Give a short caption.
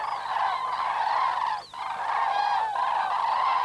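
A flock of common cranes calling in flight: many overlapping trumpeting calls at once, with no pause.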